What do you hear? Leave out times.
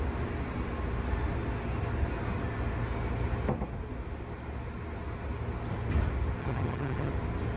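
Steady low rumble inside a JR 211 series electric commuter car halted at a station.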